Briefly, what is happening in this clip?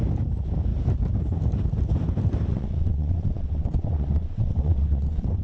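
Wind buffeting a microphone: a steady low rumble with no other clear sound.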